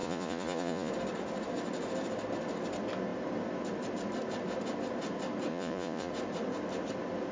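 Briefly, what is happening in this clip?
Pastel pencil scratching across paper in short, repeated hatching strokes, at times in quick runs.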